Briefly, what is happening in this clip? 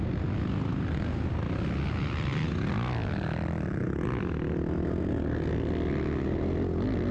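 Racing quad (ATV) engine running hard under load, loud and continuous, its pitch rising and falling as the rider accelerates and backs off, heard up close from the machine itself.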